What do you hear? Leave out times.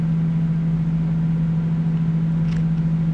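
Steady low electrical hum of a desk recording setup.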